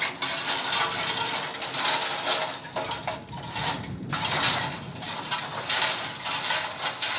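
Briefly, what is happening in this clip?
Manual chain block (chain hoist) of 2-ton capacity being hauled by hand: the steel chain rattles and clinks through the block with a ratchet-like clicking, in uneven surges, as it lifts a steel WF beam.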